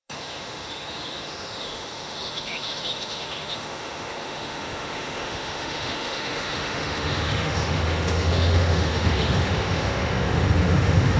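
Birds chirping in woodland, with a car approaching along the road: the low hum of its engine and tyres comes in around the middle and grows steadily louder.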